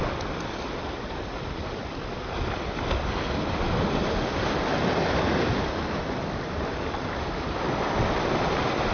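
Sea surf washing and breaking against shoreline rocks, a steady rushing of water, with wind buffeting the microphone.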